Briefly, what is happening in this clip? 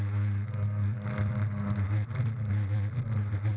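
Jet ski engine running, its pitch rising and falling as the throttle is worked, with water rushing and splashing.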